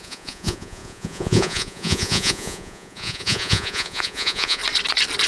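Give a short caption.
A screwdriver scraping loosened rust out of the inside of a chrome steel socket.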